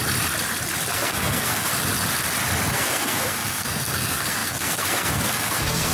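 Sea waves washing against a rocky shore, with wind buffeting the microphone as a low rumble.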